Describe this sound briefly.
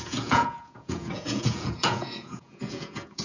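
Sheet-metal toy truck parts being handled and pried apart: scattered metal clicks, taps and scrapes.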